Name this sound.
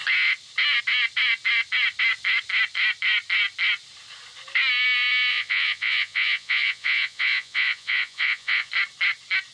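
duck call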